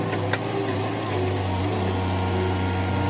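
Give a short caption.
Escorts Dig Mix II backhoe loader's engine running steadily while the backhoe arm works at digging out a tree, its pitch shifting a few times as the load changes. Short whining tones and a few sharp metallic clicks and knocks come through over it.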